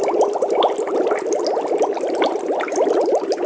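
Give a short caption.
Air bubbles in a fish tank aquarium, bubbling steadily and densely without a break.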